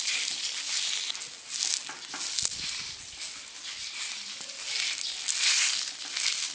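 Pork belly skin sizzling and crackling against a dry, hot iron wok as a metal spatula presses and scrapes it, singeing off the bristles. The hiss swells and fades several times, with a few sharp clicks.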